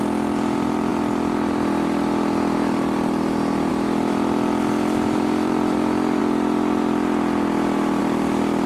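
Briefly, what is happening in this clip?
Quarter midget's single-cylinder Briggs & Stratton Animal engine running hard, heard from onboard as the car laps.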